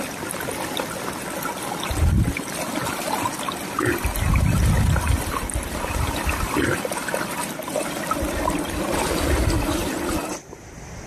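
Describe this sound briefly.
Water trickling and splashing in a small stream, a dense, continuous rush full of small splashes.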